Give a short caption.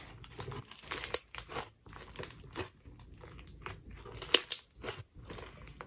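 Thick white foam-bead slime being stretched, squeezed and pressed by hand, giving irregular crunches and crackles as the beads pop and the slime folds.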